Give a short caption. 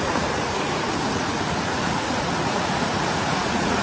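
Muddy floodwater rushing down a road and roadside channel: a steady rushing noise.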